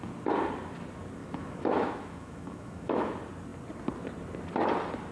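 Tennis balls struck by racquets in a baseline rally: four sharp hits about a second and a half apart, each echoing in an indoor arena.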